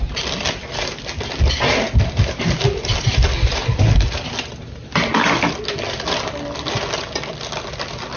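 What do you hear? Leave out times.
Kitchen handling sounds: dishes and a glass dish knocking and clattering on the counter, and a plastic bag of frozen peas being handled and opened.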